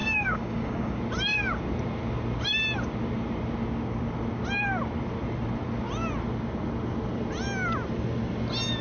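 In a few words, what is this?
kitten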